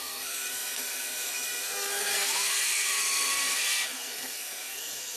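Evolution mitre saw running: the motor spins up with a rising whine, then cuts through a small strip of pallet wood. The cutting noise is loudest between about one and a half and three and a half seconds in, then drops off.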